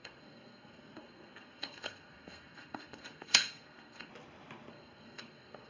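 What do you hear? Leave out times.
Palette knife dabbing and scraping oil paint onto a stretched canvas: scattered soft strokes and taps.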